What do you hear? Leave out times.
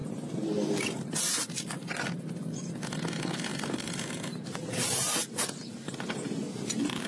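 Several short bursts of a cordless drill boring holes through a motorcycle's plastic fairing panel. Between the bursts there is quieter scraping and handling of the panel.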